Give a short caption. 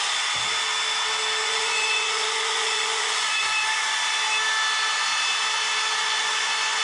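Compact trim router running and cutting a rounded radius along the edge of a wooden board: a steady high whine over a loud rushing noise.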